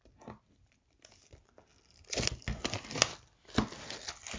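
Clear plastic shrink-wrap being picked at and torn off a Blu-ray steelbook case: a few faint crinkles at first, then loud crackling and tearing from about halfway through.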